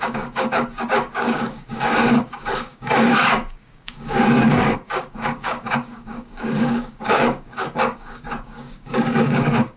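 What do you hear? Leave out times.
Wooden stylus scratching the black coating off a scratch-art card in many quick, short strokes.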